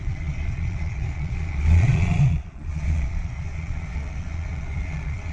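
Car engine idling, its sound briefly swelling about one and a half seconds in, then dipping sharply before settling back to a steady idle.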